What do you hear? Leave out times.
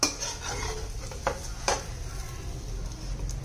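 Cha-om omelette sizzling in a frying pan while a metal spatula scrapes and clicks under it; after a break, a knife taps and clicks against the plate as the omelette is sliced into strips. Sharp clicks and knocks run throughout.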